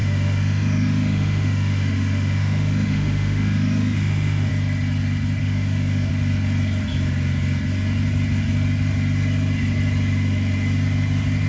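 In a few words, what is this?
car engine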